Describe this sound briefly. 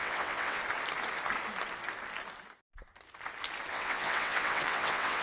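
Crowd applauding, a dense wash of clapping.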